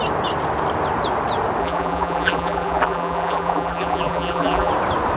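Young chickens, pullets about seven weeks old, peeping in short high cheeps: a quick run of several near the start, a few scattered ones, and another run near the end, over a steady background hiss.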